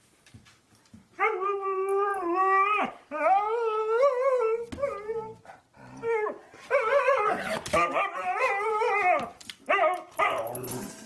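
Siberian husky vocalising during rough play with another dog: a string of long, wavering, howl-like whines and yowls that starts about a second in and is broken by short gaps.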